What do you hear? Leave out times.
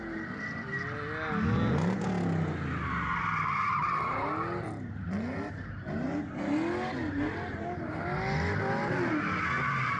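A car's engine revving up and down over and over while its tyres squeal and spin on asphalt as it does donuts. The squeal and engine run on throughout, with no let-up.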